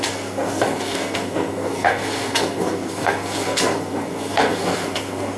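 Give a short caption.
Chef's knife slicing through a slab of pork back fat and knocking on the cutting board in a series of irregular knocks.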